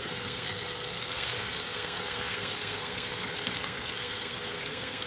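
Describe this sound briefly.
Chicken, potato and capsicum curry sizzling steadily in a pot on a stove burner.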